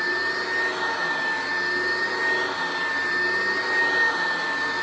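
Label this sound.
vacuum cleaner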